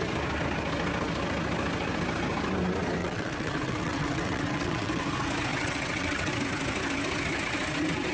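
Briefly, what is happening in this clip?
Massey Ferguson 385 tractor's diesel engine running steadily while the tractor is reversed and steered at low speed.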